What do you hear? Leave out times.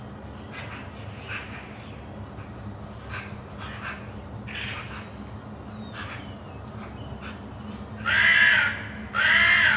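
Crows cawing: scattered distant caws throughout.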